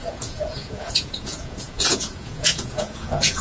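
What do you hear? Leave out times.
Close-miked eating sounds of a mouthful of creamy carbonara pasta being chewed: soft wet chewing and mouth smacks.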